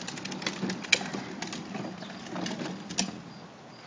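Little Tikes Cozy Coupe ride-on car's hard plastic wheels rolling over cracked concrete, an uneven run of clicks, knocks and rattles that dies down about three seconds in.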